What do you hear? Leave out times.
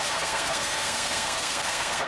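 Cordless drill run in short bursts to ream out a hole in a steel vehicle frame rail, the bit chattering and the drill shaking hard in the hole.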